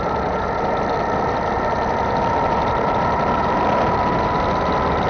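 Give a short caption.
Go-kart engine heard from on board, running continuously through a lap over a steady rushing noise. Its pitch rises and eases slightly as it goes through the corners and onto the straight.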